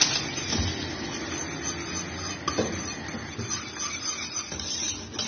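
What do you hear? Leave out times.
A wire whisk beats sugar into milk in a stainless steel pot, its wires scraping and rattling against the metal in quick, continuous strokes.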